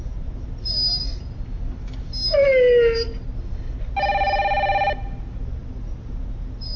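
A dog gives a whining cry that falls in pitch, with fainter high squeaks before and after it. Then a telephone rings once, a steady ring lasting about a second.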